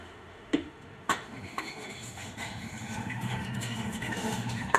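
Steel cookware clinking a few times, then a steady stream of liquid poured from a steel pan into a steel bowl, with a last clink near the end.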